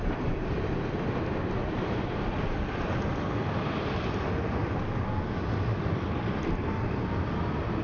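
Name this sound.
subway train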